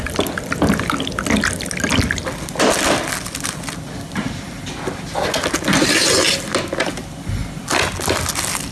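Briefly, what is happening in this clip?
Liquid poured over raw fish slices in a ceramic bowl and stirred in, with repeated clinks and knocks of a utensil against the bowl.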